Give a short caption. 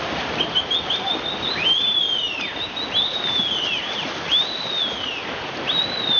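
Swimmers churning the water of a pool, a steady rush of splashing.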